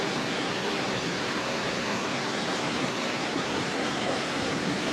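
Steady, loud rushing of falling or fast-flowing water, an even hiss-like roar with no pauses.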